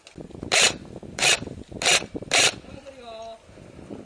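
Four short, loud rustling scrapes about two-thirds of a second apart, cloth rubbing close against the microphone.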